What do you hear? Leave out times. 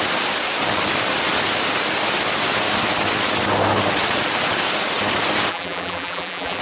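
Gyroplane in flight: loud wind rushing over the microphone, with the steady drone of the engine and propeller showing through underneath.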